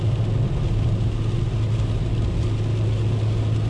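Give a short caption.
Inside the cabin of a 1997 Chevrolet Corsa Wind cruising on a highway in heavy rain: the engine holds a steady low drone under an even hiss of rain and wet tyres.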